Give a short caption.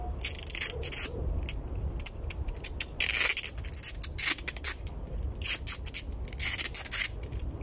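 Adhesive tape pulled off the roll in quick crackling rips as it is wound around the tops of three long poles, through most of the first two-thirds. In the later part, low rumbling thumps and rustling become the loudest sound.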